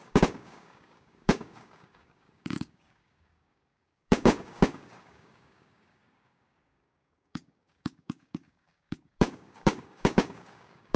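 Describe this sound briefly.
El Gato Fiesta Grande fireworks firing: a rapid string of sharp shots and bangs, each trailing off. They come in volleys of several shots.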